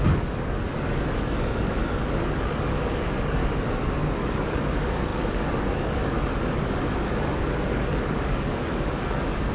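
Steady low rumble inside an R211A subway car as the train slows along the platform, with a faint falling whine of the motors as it brakes.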